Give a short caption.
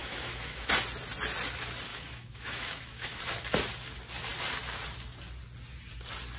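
Cardboard subscription box being opened by hand, with tearing and crinkling of its packaging in irregular bursts.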